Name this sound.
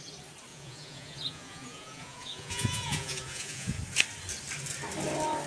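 outdoor ambience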